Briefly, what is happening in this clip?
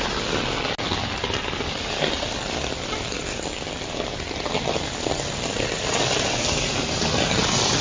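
Rain coming down steadily, an even hiss of falling drops.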